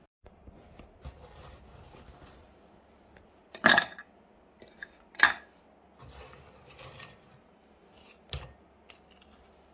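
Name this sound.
biscuits breaking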